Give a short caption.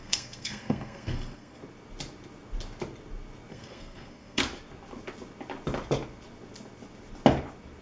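A small cardboard box being handled and its seal cut with a knife: scattered light clicks and taps.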